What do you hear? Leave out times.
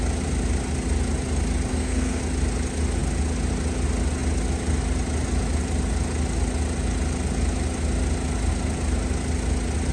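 Northern Ireland Railways Class 3000 diesel multiple unit idling with a steady low rumble.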